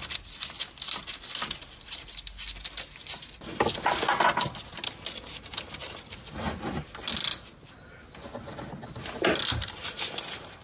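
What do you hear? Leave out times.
Scattered metal clinks, scrapes and knocks of a belt idler pulley being fitted and bolted in place by hand, with a few louder clacks.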